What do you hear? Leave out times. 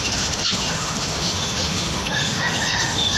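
Background chirping of small animals, rapid high trills repeating on and off throughout.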